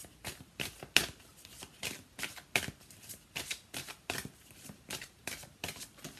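A Romance Angels oracle card deck being shuffled by hand: a run of soft, quick card slaps, about two or three a second at an uneven pace.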